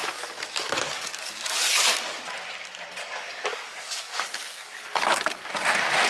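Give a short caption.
Cardboard boxes and packaged external hard drives being handled, giving an irregular clatter of clicks and knocks with crackling, rustling stretches.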